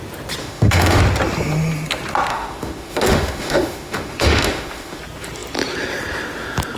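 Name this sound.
door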